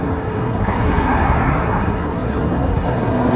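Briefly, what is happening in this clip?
Road traffic noise.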